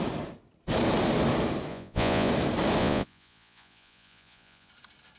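Hot air balloon's propane burner firing in loud blasts that start and stop abruptly. One blast ends about half a second in, and two more of just over a second each follow. The last cuts off sharply about three seconds in, leaving only a faint hiss.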